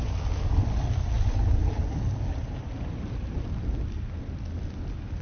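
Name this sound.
wind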